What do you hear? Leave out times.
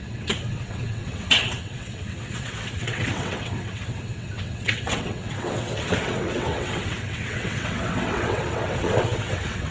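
Sharp metallic clanks and knocks as valves and fittings at the rear of a liquid oxygen tank trailer are handled during unloading.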